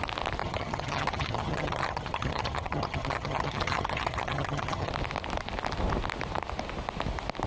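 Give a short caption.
Heavy rain falling in a dense, steady patter, with wind rushing over the microphone, as the rain curtain wrapped around a nearby tornado closes in.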